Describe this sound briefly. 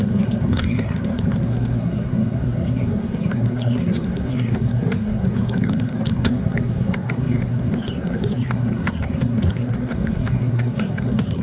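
A young fox squirrel nibbling a piece of fruit held in its paws: many small rapid clicks and smacks of its teeth, over a steady low hum.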